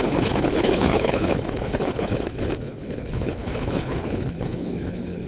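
Rigid inflatable boat running fast through rough storm seas: a dense rush of wind on the microphone and water against the hull, over the Mercury Verado outboard engine, whose steady low note stands out for about a second near the end.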